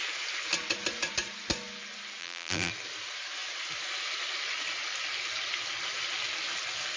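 Chicken escalopes and sliced shallots sizzling as they brown in butter in an enamelled cocotte. Metal tongs click several times in quick succession about a second in, and give one louder knock against the pot a moment later.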